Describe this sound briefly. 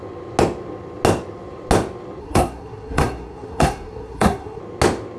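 Hand hammer striking a red-hot san-mai damascus knife blank on the anvil.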